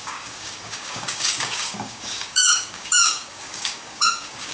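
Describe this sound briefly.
A Staffordshire bull terrier puppy chomping a squeaky tennis ball, giving about ten short, sharp squeaks in quick clusters.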